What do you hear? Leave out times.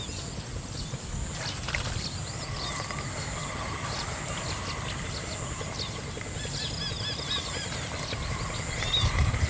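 Waterside outdoor ambience: birds calling, with short chirps and a few lower calls, over a steady high-pitched buzz.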